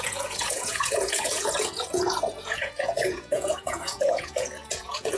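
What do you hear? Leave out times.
Cherry syrup pouring from a bottle into a pot of sorrel drink, splashing and gurgling unevenly as it goes in.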